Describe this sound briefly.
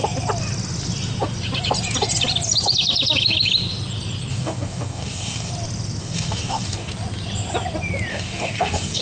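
A flock of chickens clucking and pecking.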